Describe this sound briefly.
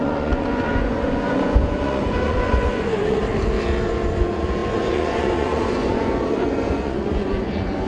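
Several distant motorcycle engines running at once on the circuit, a steady drone whose pitches slowly rise and fall as the bikes change speed.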